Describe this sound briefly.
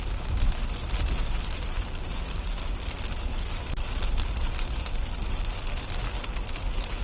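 Inside the cabin of a 2010 Toyota Camry at highway speed in heavy rain: steady road and tyre noise on wet pavement, with rain hitting the windshield.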